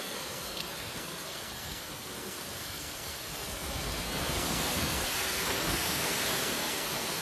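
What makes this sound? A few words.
rain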